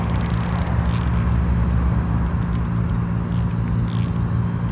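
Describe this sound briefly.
Spinning rod and reel worked while a hooked bass is played on the line.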